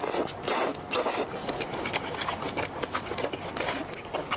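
Close-miked wet eating sounds of spicy stir-fried octopus: sucking, chewing and lip-smacking, heard as a dense run of sticky clicks and short slurps.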